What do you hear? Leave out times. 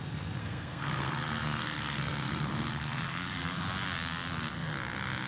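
Motocross bikes racing on the track, their engines revving up and falling back as the riders open and close the throttle.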